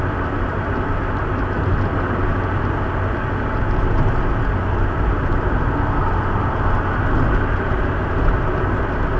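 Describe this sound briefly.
Car cabin noise while driving at road speed: a steady low engine hum and tyre rumble heard from inside the car.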